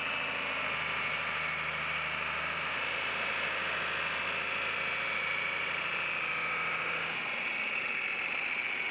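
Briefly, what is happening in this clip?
John Deere 2840 tractor's six-cylinder diesel engine running steadily as the loader tractor is driven slowly.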